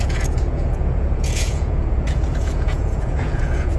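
Plastic model-kit parts sprues scraping and rattling on a desktop as they are slid aside and picked up, in several short bursts over a steady low hum.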